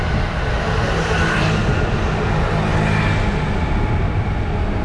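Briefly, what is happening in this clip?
Wind noise on the microphone from riding a bicycle.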